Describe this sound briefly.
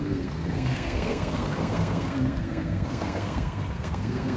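Small waves washing onto a pebble shore, with wind on the microphone, over the steady drone of a small fast motor craft's engine out on the water.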